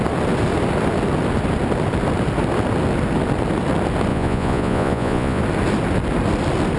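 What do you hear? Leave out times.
Steady loud rush of airflow over a wing-tip camera on a radio-controlled A-10 model jet in flight, with the model's electric ducted fans running underneath.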